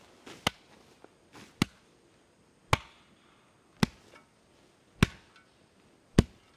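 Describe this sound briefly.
Steel shovel striking the earth of a grave mound, packing the soil down with repeated sharp slaps.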